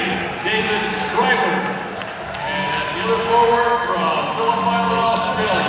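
Indistinct chatter of several voices talking over one another in a large basketball arena, over a steady low hum.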